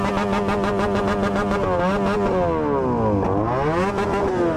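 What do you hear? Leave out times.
Motorcycle engines revving.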